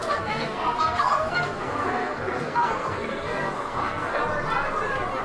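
Chatter of many voices talking at once, no single voice standing out.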